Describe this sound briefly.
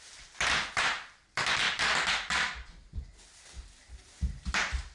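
Bubble wrap popping under a small child's running feet.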